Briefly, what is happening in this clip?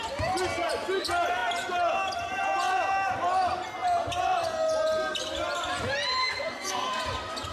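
Basketball game in a gymnasium: sneakers squeaking over and over on the hardwood court as players run and cut, a ball being dribbled, and voices from players and spectators.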